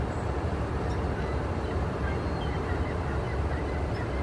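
Steady low outdoor rumble, like distant traffic or wind, with a few faint, short high chirps scattered through it.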